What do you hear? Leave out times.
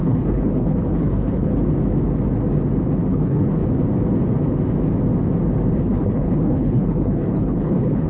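Steady engine and airflow noise inside the cabin of an Airbus A321neo in flight: an even, deep rumble with a faint steady hum on top.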